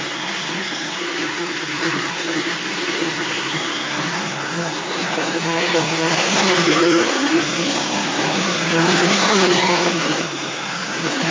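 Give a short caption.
Quadcopter's four brushless 2212 outrunner motors and propellers buzzing as it hovers low, the pitch of the motor tones shifting slightly as the motors adjust.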